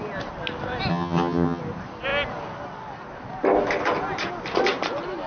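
Indistinct shouts and calls from players and onlookers at an outdoor soccer game, with a single sharp thud a little under one and a half seconds in and a louder burst of shouting about three and a half seconds in.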